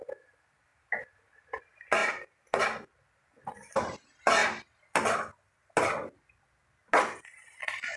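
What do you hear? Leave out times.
A spatula scraping and tossing shredded cabbage and carrots around a pan as they are stir-fried.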